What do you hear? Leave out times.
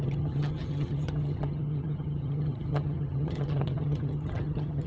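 Car driving slowly on a snow-covered road, heard from inside the cabin: a steady low engine hum and road rumble, with scattered short clicks.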